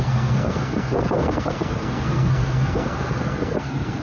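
Speedboat engine running at a low idle, a steady low hum, with wind buffeting the microphone and a cluster of brief louder noises about a second in.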